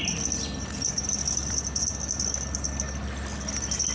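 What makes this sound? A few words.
fish splashing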